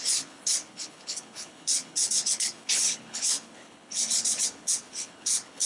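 Felt-tip marker writing on flip-chart paper: short, sharp strokes in quick irregular clusters with brief pauses between letters.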